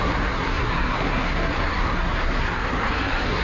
Lequn 3rd Rd., Taipei City - Environmental sounds on the street
Environmental sounds on the street, Traffic Sound
Please turn up the volume
Binaural recordings, Zoom H4n+ Soundman OKM II